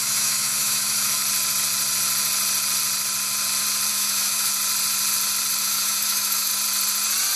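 Electric drill running steadily with a 5/32 bit, drilling through the pins of a lock cylinder to open it. Its motor gives a steady whine that rises a little in pitch near the end.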